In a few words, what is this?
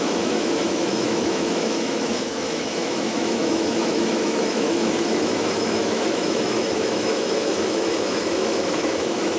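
power tool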